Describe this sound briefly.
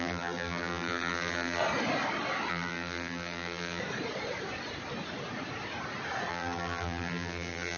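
Sea waves breaking and washing up the shore, a rushing noise that swells and eases several times.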